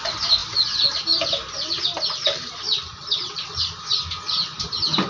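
Chicks peeping continuously, many short falling calls a second, over a low sizzle of oil frying in the wok.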